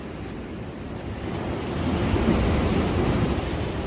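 Sea surf washing against a breakwater, swelling about two seconds in and then easing off, with wind buffeting the microphone.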